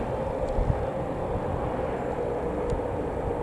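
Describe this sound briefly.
BAC Strikemaster jet's single Viper turbojet running steadily at low power as the aircraft comes in to land with gear down, a steady jet rumble and hum.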